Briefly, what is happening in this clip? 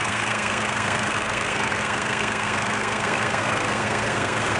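Small gasoline engine of a hot-air balloon inflator fan running steadily at constant speed, blowing cold air into a balloon envelope during the cold-inflation stage.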